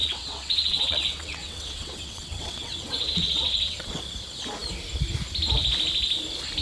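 Insect trills: short, finely pulsed buzzy bursts at a high pitch, each under a second, repeating several times with gaps between them.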